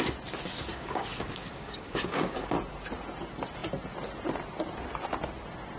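Stiff cardboard box being opened by hand: the lid scraped, rustled and lifted off the inner box, with irregular taps and knocks, the sharpest about two and a half seconds in.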